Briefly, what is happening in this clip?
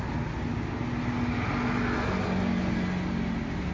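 Road traffic on a wet road, with a steady low rumble.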